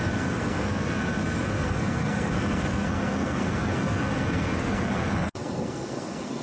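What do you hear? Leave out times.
Steady outdoor dockside ambience: wind on the microphone over a steady low rumble.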